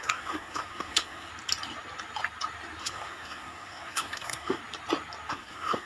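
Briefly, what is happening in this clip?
Eating sounds by hand: many irregular small clicks and smacks from chewing and from fingers working rice, fish and curry, over a faint steady hiss.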